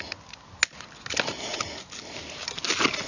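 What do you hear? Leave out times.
Handling noise of packaging being removed from an e-bike: foam and plastic wrap rustling and crackling, with scattered sharp clicks as zip ties are cut.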